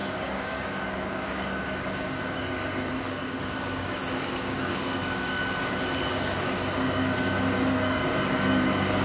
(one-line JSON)
{"title": "桃米巷, 桃米里, Puli Township - Birds singing", "date": "2015-09-03 07:02:00", "description": "Birds singing, Traffic Sound\nZoom H2n MS+XY", "latitude": "23.94", "longitude": "120.93", "altitude": "466", "timezone": "Asia/Taipei"}